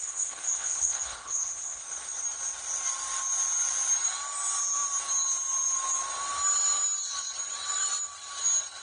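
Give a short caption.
Angle grinder running steadily with a high whine, grinding down weld on the steel toothed sector gear of a car power-window regulator; its pitch wavers slightly as it bites.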